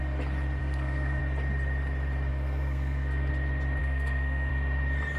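Compact excavator's diesel engine running steadily, a low hum with a thin constant high whine over it.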